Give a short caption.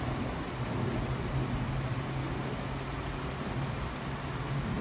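Steady outdoor background noise: an even hiss with a low, steady hum beneath it.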